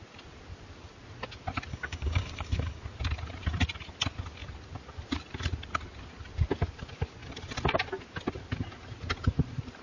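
Irregular clicks, taps and light knocks of hand tools, screws and a reciprocating saw's plastic housing being handled while it is taken apart, starting about a second in.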